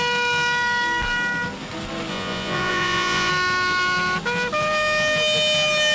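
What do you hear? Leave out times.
A solo brass horn plays a slow call in long held notes.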